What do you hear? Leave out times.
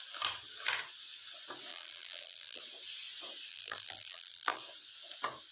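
Chopped vegetables and shredded chicken sizzling steadily in an oiled wok while a wooden spatula stirs and scrapes them, with a few sharp knocks of the spatula against the pan.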